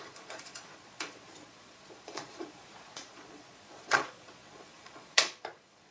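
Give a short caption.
Scattered small clicks, taps and light scrapes of a screwdriver and plastic trim being prised loose from a car's door pillar.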